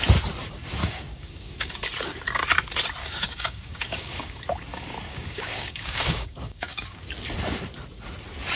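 Slotted ice scoop clearing slush and ice chips from an ice-fishing hole: irregular scrapes and crunches of ice with sloshing water.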